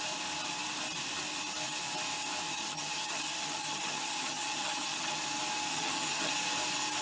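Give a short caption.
Horizontal band sawmill running: a steady mechanical whine with a high hiss.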